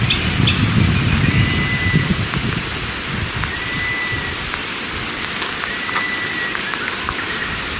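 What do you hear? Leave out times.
Wild birds calling.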